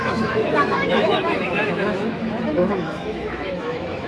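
Several people talking at once: overlapping conversational chatter, with no single voice standing out.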